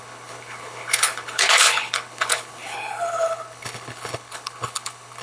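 Small parts of a Canon EF 50mm f/1.8 II lens clicking and tapping as its locking mechanism is fitted back into the barrel, with a sharp cluster of clicks about a second in and a few lighter ticks near the end. Faint short high-pitched calls sound twice in the background.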